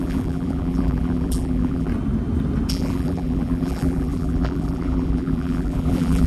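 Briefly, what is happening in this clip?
Steady low rumble inside a suburban electric train carriage.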